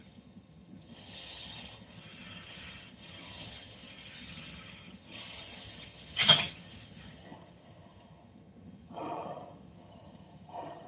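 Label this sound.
breathing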